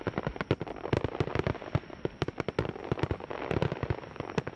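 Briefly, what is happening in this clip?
Aerial fireworks shells and rapid-fire volleys bursting: dense overlapping bangs and pops.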